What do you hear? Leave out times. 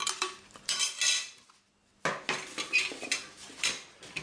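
Hands handling a Philips SBC288 home alarm's metal-backed plastic case and its polystyrene packing: irregular clicks, knocks and short scrapes of hard parts being picked up, set down and opened. A faint steady hum runs underneath.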